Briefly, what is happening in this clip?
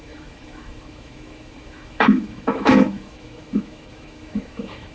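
Short dull knocks of banana pieces dropping into a plastic blender jar.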